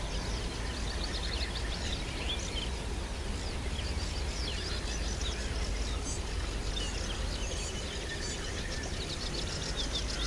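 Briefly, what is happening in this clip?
Many songbirds singing and calling at once: a dense chorus of short chirps and whistles over a steady low rumble.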